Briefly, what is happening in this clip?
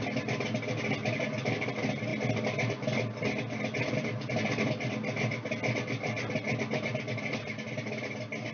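A car engine running loud and steady, rough with fast pulsing.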